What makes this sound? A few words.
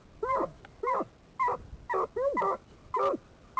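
dog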